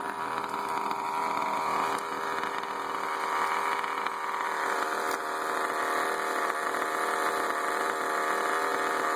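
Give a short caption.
HPI Baja 5T's small two-stroke gasoline engine idling steadily, with the rattle-like noise its owner calls strange and weird.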